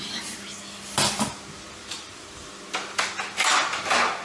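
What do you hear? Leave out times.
Several loud clunks and rustles.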